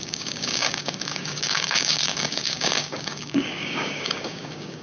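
Watch packaging wrapping being pulled off by hand, crinkling and tearing in a run of crackles that is densest and loudest about two to three seconds in, then dies down.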